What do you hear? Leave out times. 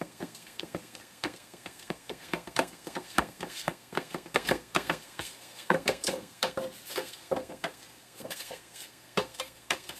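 Hands spreading glue over a foam core board: irregular light taps and clicks with a few short squeaky rubs.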